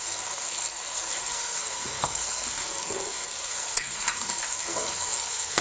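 Chopped tomatoes and garlic sizzling in hot oil in a metal pot, a steady frying hiss. Near the end a spoon starts stirring the mixture against the pot.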